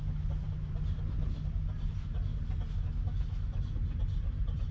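Valtra T235 Active's 7.4-litre six-cylinder diesel engine idling steadily, a low, even rumble.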